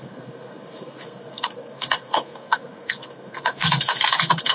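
Typing on a computer keyboard to send a chat message: a few scattered key presses, then a fast run of keystrokes from about four seconds in.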